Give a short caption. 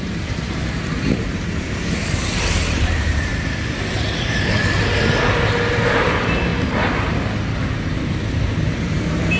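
A procession of motorcycles riding slowly past one after another, their engines running in a continuous low drone, with the pitch rising and falling as individual bikes go by.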